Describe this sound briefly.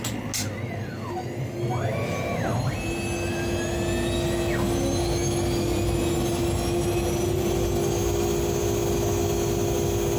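Holzprofi 6090 CNC router starting its spindle.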